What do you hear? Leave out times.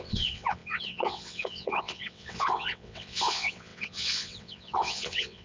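Young francolin chicks giving many short, high cheeping calls while pecking and scratching in loose dry soil, with frequent dry clicks and scratches and a few louder knocks.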